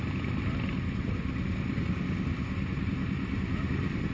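Many motorcycle engines running together in a slow-moving group ride, a steady low drone with engine notes faintly rising and falling.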